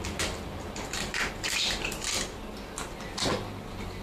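A hen's egg being broken open by hand over a bowl: a few faint clicks and crackles of the shell as it is pulled apart.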